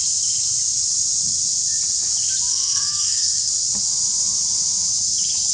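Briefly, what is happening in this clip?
Steady, loud, high-pitched drone of an insect chorus. A few short rising chirps come through it at intervals.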